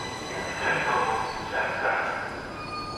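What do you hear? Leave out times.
Stockholm metro train arriving at an underground platform. The noise of the train builds as it comes in, with steady high-pitched squeals from the wheels. A motor whine falls in pitch as it brakes to a stop. A short hiss of air follows.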